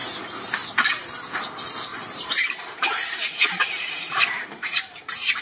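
Baby macaque giving repeated short, shrill squeals and screams: distress cries while its head is stuck in a chain-link fence.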